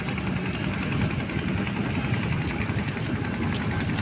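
Motor boat engine running steadily with a continuous low rumble.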